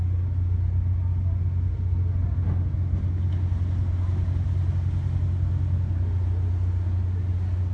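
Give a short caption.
Passenger ferry's diesel engine running with a steady low drone.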